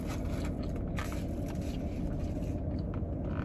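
Steady low hum of a car with its engine running, with soft chewing of a roast beef sandwich and a few small crinkles of its paper wrapper on top.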